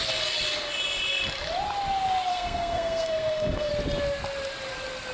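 A siren wailing, its pitch falling slowly, sweeping back up quickly about one and a half seconds in, then falling slowly again. A short horn beep comes near the start, over traffic rumble and wind thumps on the motorcycle's microphone.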